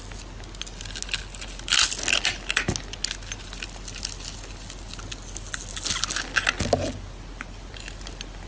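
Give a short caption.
A snap-off utility knife blade cutting and scraping through a bar of soap coated in small beads, giving irregular crisp crunching and scraping strokes with short pauses between. A few sharp cuts stand out.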